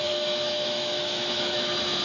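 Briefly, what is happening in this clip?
CNC router spindle cutting grooves into a wooden sheet, with its dust extraction running: a loud, steady high whine over a lower hum.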